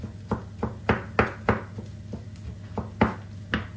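Large kitchen knife chopping soft roasted aubergine on a wooden cutting board: a run of about nine uneven knocks of the blade against the board.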